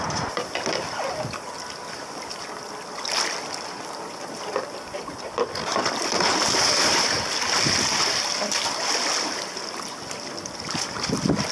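Choppy water lapping and splashing close to the microphone, with irregular splashes from a paddler in the water scrambling onto a capsized sea kayak. The sound is loudest about halfway through.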